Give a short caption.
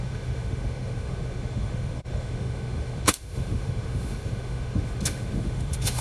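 Toyota's engine idling with a steady low hum, heard from inside the cab.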